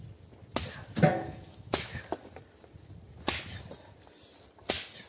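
Sharp blows on wood as pine branches are chopped and broken up for firewood: four separate strikes, about a second to a second and a half apart.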